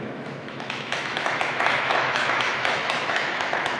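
Scattered applause from a small audience, individual claps distinct, building about a second in and thinning out near the end.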